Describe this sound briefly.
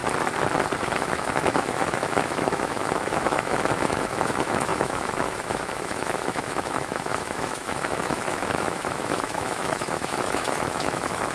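Heavy rain falling steadily, a dense even hiss of countless drops.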